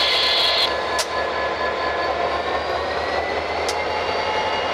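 EMD SD40-2 diesel locomotive's turbocharged 16-cylinder engine running as the locomotive is eased forward to climb its derailed wheels back onto the rail. Steady high whining tones rise slightly in pitch from about two and a half seconds in, with a brief high hiss about half a second in and a couple of sharp clicks.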